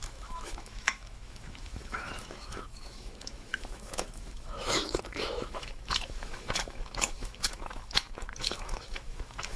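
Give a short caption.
Close-miked eating of a boiled huozhuzi (partly developed egg): brittle shell being picked off with small cracks and ticks, mixed with biting and wet chewing.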